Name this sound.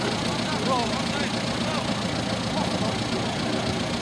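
football match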